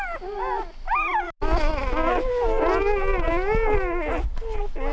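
Several newborn Weimaraner puppies whimpering and squeaking together, their thin, wavering cries overlapping. The sound drops out briefly about one and a half seconds in, then the cries carry on.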